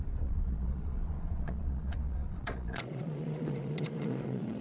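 Breaker bar and 16 mm socket on the car's strut tower bolts, giving several sharp metallic clicks as the bolts are worked loose. A steady low hum runs underneath and changes pitch about three seconds in.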